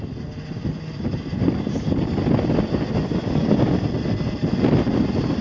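Antonov An-2 biplane's nine-cylinder Shvetsov ASh-62 radial engine running with the propeller turning, growing louder about one and a half seconds in.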